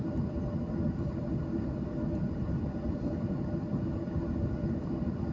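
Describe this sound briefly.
Cabin noise of a Boeing 737-700 moving along the ground: the steady hum of its CFM56-7B turbofan engines, with several steady whine tones over a dense rumble of the rolling airframe.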